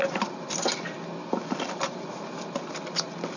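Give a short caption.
Rustling of a canvas tote bag and a zip pouch as small items are packed.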